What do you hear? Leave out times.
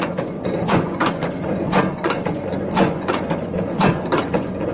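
Steel strip packing buckle making machine running.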